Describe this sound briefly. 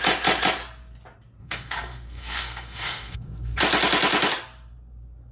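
GameFace Battlemaster electric airsoft AK-47 firing full auto.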